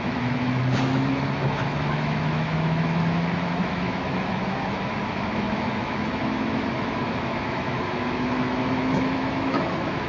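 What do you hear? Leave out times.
E6-series Shinkansen heard from inside the passenger car as it pulls away and gathers speed: a steady running rumble with motor whine tones rising slowly in pitch, and a couple of faint clicks.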